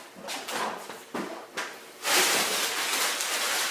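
A bag of ice being handled off camera: a few short rustles and knocks, then from about two seconds in a longer stretch of rustling.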